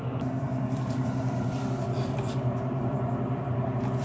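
French bulldog moving about at its plastic food and water bowl on a tile floor: scattered faint clicks and scrapes, a couple more near the end, over a steady low hum.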